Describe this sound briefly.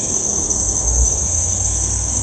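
Insects chirring steadily in one continuous high-pitched drone.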